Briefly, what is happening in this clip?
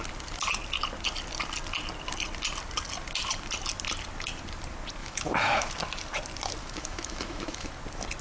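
Close-miked chewing and lip-smacking of a person eating spicy pork trotters, a steady scatter of short wet clicks.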